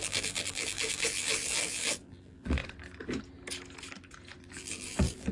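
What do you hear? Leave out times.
White toothbrush scrubbing a small fibre eyelet board from a tube amp, wet with cleaner: a fast, steady, scratchy brushing.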